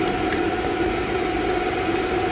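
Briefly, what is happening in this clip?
Steady hum of a powered fiber laser marking machine, a constant mid-pitched tone over a noisy background, with a few faint light ticks.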